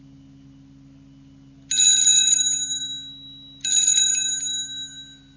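Telephone ringing: three bright bell-like rings about two seconds apart, starting about one and a half seconds in, each ringing on and fading.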